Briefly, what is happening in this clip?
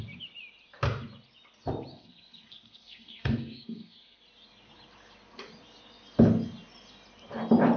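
A series of dull thuds and knocks from kitchen work, about eight spread irregularly.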